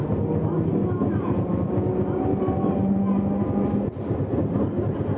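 Tosaden 700-series streetcar running, heard from on board: a steady rumble of wheels and motors with a faint whine, and a brief click about three and a half seconds in.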